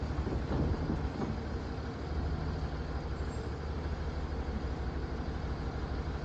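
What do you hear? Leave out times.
Automated side-loader garbage truck running, its hydraulic arm dumping a cart and lowering it back down, with a few sharp clunks.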